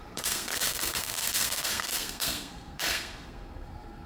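A traqui-traqui, a string of small firecrackers, going off on the street: a rapid run of sharp pops for about two seconds, then two louder single bangs over the next half second or so.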